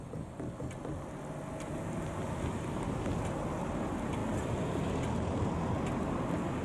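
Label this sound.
car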